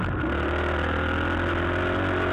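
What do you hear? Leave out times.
Dirt bike engine, heard close from the rider's own bike, running loud and revving up and down as it is ridden through corners and straights on a motocross track.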